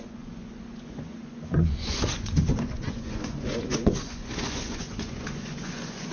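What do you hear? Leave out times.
Large corrugated cardboard shipping box being opened by hand: the lid and flaps are lifted and folded back, scraping, rustling and knocking against each other.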